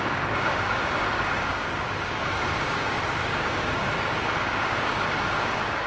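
Steady outdoor background noise, an even hiss and rumble with no distinct events.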